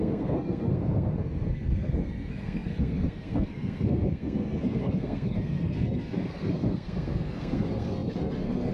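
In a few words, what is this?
wind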